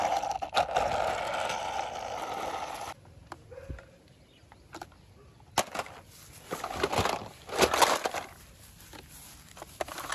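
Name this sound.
toy car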